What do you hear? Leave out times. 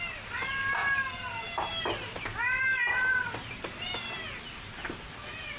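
A cat meowing in short, repeated mews.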